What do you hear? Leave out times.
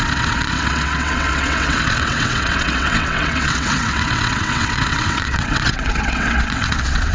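Go-kart engine running hard, its pitch rising and falling again and again as the kart speeds up along the straights and slows into the corners.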